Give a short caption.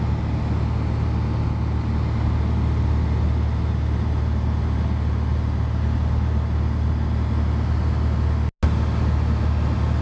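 Piper Dakota's six-cylinder Lycoming O-540 piston engine and propeller running steadily in flight, a low even drone heard from inside the cabin.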